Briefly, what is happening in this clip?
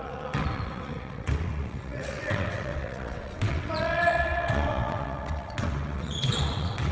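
A basketball bouncing repeatedly on a hardwood gymnasium floor during play, with players' shouts and calls scattered through, in a large hall.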